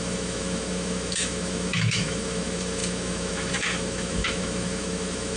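A few light, sharp clicks and taps spread out over a few seconds, one of them a quick double, over a steady low electrical hum.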